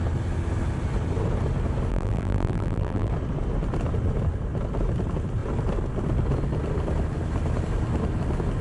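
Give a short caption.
Kymco's engine running steadily on the move, with wind noise on the microphone and tyre noise on a gravel road.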